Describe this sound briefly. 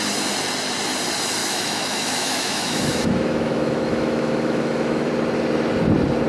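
Aircraft engine and flight-line machinery noise around an MQ-9 Reaper drone, in three steady stretches: a hum.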